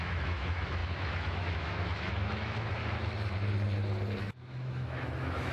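Racing trucks' turbo-diesel engines running hard as they pass, a deep steady drone. The sound breaks off abruptly about four and a half seconds in, then picks up again.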